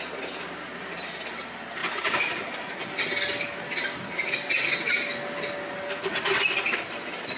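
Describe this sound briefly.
Kubota KX91-2 mini excavator working: its diesel engine runs steadily under load while the steel running gear clanks and squeaks and a hydraulic whine rises and fades as the boom and bucket move.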